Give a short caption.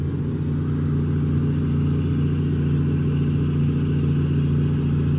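Cummins ISX diesel engine of an International ProStar dump truck running steadily under a full load of gravel, heard inside the cab.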